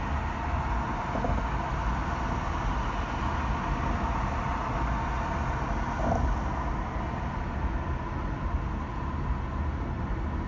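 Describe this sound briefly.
A car being driven: steady road and tyre rumble with engine hum, and a few faint ticks.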